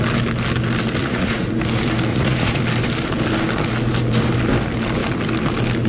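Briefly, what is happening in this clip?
White paper wrapping crinkling and rustling as it is handled, over the steady hum of restaurant kitchen equipment.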